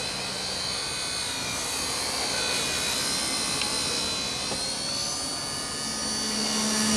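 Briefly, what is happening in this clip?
Wltoys V931 radio-controlled helicopter flying, its battery-powered motor and three-blade main rotor giving a high whine that rises and falls in pitch as it manoeuvres.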